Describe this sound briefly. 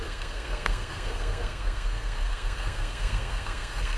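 Water rushing and splashing along the hull of a Hobie Tandem Island trimaran sailing fast, with wind buffeting the microphone in a steady low rumble.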